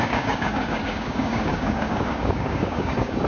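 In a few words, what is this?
train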